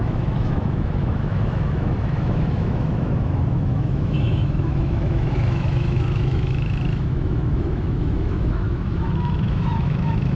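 Steady street traffic noise, a constant low rumble of passing vehicles heard from a moving bicycle.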